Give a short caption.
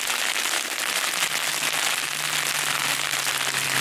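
Steady hiss of heavy rain, with car engines passing now and then, their pitch sliding up and down.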